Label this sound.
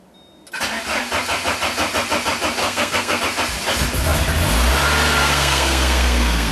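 car engine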